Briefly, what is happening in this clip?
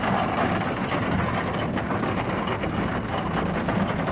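Steady wash of traffic noise from vehicles moving through standing floodwater on a wet road: tyres hissing through water and engines running.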